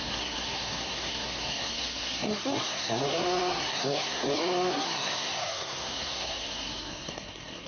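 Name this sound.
chainsaw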